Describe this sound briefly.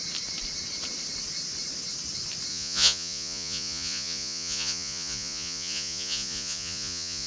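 Steady high-pitched chorus of summer insects, with a few sharp clicks and knocks from hands handling a caught bass and a hard-plastic minnow lure.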